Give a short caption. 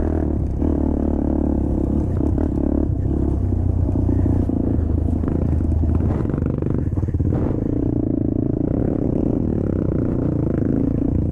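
A vehicle engine running steadily while under way, its pitch rising and falling with the throttle.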